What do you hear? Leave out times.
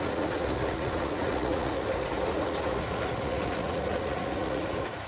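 Heavy thunderstorm rain pouring on glass roof panes and windows, heard from inside as a loud, steady, dense noise with a steady hum underneath.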